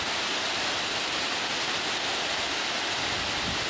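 Steady rushing hiss of fast-flowing river water, even and unbroken.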